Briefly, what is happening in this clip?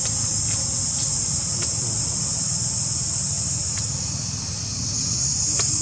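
A steady, high-pitched chorus of insects droning without a break.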